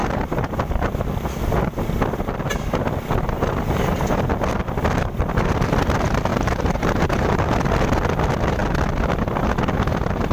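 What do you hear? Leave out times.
Wind buffeting the microphone over the steady running and road noise of a moving vehicle.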